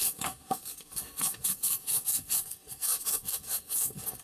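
Utility knife sawing and cutting into a block of styrofoam: a rapid series of short scraping strokes, about four a second.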